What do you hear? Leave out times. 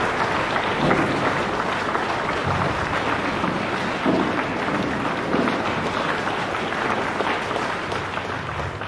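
Audience applauding in a large concert hall.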